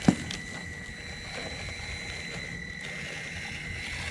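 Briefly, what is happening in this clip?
Traxxas TRX-4M Bronco RC crawler's small electric motor and drivetrain whining steadily as it crawls over loose wooden floorboards.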